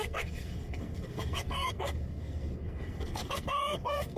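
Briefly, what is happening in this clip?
Red fox making a rapid clucking chatter of short pitched calls while it is petted.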